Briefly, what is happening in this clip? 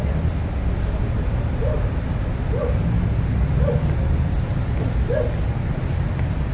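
Sparkling violetear hummingbird singing from its perch.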